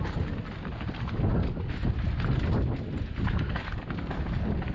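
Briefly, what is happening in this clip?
Mountain bike clattering over a rough trail: irregular knocks and rattles from the bike, over a steady low rumble of wind on the microphone.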